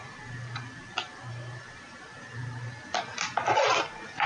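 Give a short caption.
Paper rustling and soft knocks as a picture book is handled and its pages shift.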